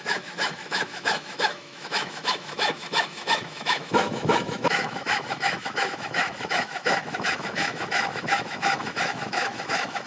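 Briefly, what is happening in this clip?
Electric scroll saw cutting a curve through a pine board: a fast, even rattle of blade strokes over a steady motor tone.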